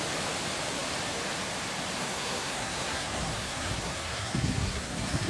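Steady outdoor wind hiss. From about four and a half seconds in, gusts buffet the microphone with an uneven low rumble that grows louder.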